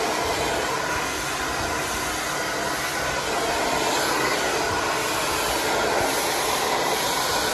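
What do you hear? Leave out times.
Handheld hair dryer running steadily, blowing air through hair wound on a round brush.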